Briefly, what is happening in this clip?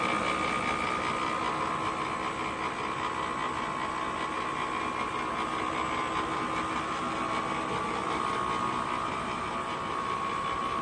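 Label slitting and rewinding machine running steadily, its motors and rollers giving a continuous whine with a few held tones as the paper web feeds through.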